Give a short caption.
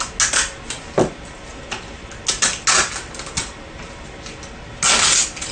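Hard plastic card case and a stack of trading cards being handled and pried apart: irregular sharp clicks and short scraping rustles.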